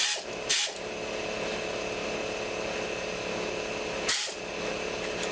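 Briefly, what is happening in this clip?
Workshop air compressor running steadily to refill its tank.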